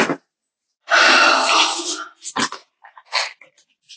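A person's loud, breathy exhale about a second in, fading over about a second, after a short sharp noise at the start; a few small clicks follow.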